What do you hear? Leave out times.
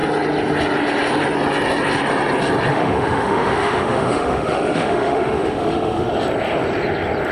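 Pilatus PC-12 single-engine turboprop on low final approach, its engine and propeller drone growing louder as it comes overhead.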